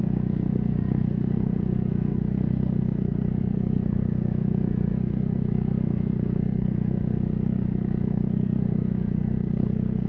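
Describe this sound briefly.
Motorcycle engine idling steadily at a standstill, heard close up from a camera on the bike's tail; an even low hum with no revving.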